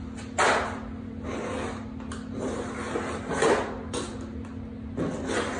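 A screwdriver tip scribing lines across galvanized sheet metal along a metal straightedge: two sharp scratching strokes about three seconds apart, then softer scraping and rubbing near the end.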